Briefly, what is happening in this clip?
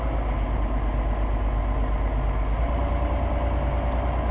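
Komatsu crawler excavator's diesel engine running at a steady idle with a low drone.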